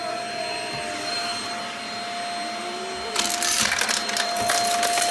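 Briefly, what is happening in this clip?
Stick vacuum cleaner running with a steady motor whine.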